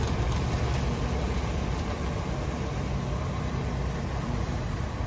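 Loaded heavy truck's diesel engine running under way, heard from inside the cab as a steady low rumble, with a faint high whine that fades out near the end.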